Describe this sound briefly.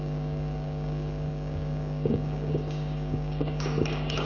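Steady electrical mains hum, with a few faint taps.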